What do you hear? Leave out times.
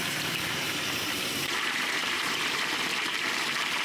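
A motor engine runs as street noise.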